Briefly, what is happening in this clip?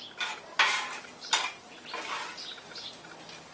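Stainless-steel bench scraper scraping and clacking against the steel plate of a flat-top griddle as it scoops up cooked shrimp: about nine short, sharp scrapes at an uneven pace.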